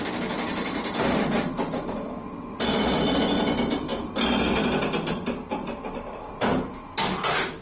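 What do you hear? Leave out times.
Mechanism of a 1960 Wulff 'Regina' Beromat penny-arcade one-arm bandit working with its case open, played several times in a row. Stretches of steady mechanical rattling while the reels spin are broken by sharp clunks and clicks as the handle is worked and the reels stop.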